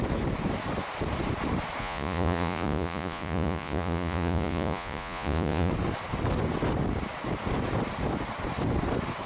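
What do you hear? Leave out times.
Wind buffeting the microphone in irregular gusts from the open door of a fast-moving express train coach, over the train's steady running noise on the rails.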